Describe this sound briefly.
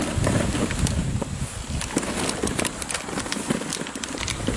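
Hollow plastic ball-pit balls clattering and knocking against each other in quick, irregular clicks as hands dig through a pool full of them, with wind rumbling on the microphone.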